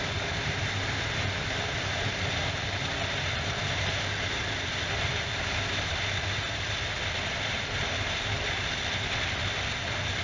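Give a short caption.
Sport motorcycle cruising at freeway speed: a steady engine drone buried in heavy wind rush on the bike-mounted camera's microphone.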